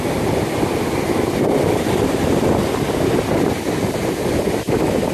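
Wind buffeting the microphone, a loud gusting rumble over the wash of breaking ocean surf.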